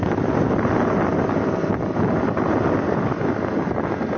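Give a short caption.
Wind rushing over the microphone of a moving motorcycle, with the bike's engine running underneath.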